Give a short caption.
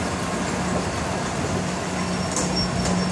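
Road traffic on a busy multi-lane city street: cars and buses passing in a steady wash.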